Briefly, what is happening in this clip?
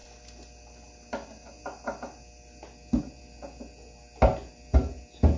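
Hand ratchet and metal tools clicking and clinking on the oil pan bolts of an engine on a stand, in scattered short bursts.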